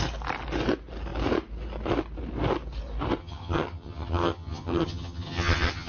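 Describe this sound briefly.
Close-miked biting and chewing of fluffy frozen ice.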